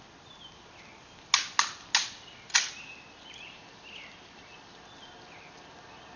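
Rifle handling during an honor-guard rifle inspection: four sharp metallic clicks in about a second and a half, a little under one and a half seconds in, as the M14's parts are worked. Birds chirp faintly throughout.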